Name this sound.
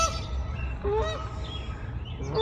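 goose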